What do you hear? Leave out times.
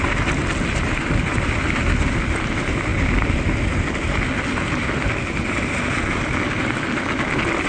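Diggler DSK kick scooter's tyres rolling over a thin crust of crunchy snow on a dirt trail, a steady crunching rush.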